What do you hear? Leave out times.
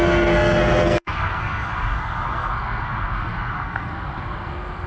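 Outdoor background.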